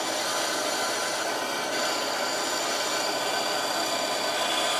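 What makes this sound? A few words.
band saw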